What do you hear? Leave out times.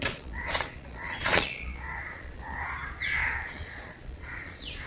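Crows cawing repeatedly while small birds give short falling chirps.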